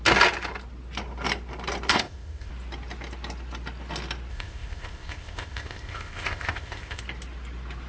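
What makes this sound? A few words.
ice and pouring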